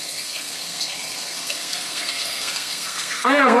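Water running steadily from a bathroom tap into the sink, a low even hiss. A voice starts speaking near the end.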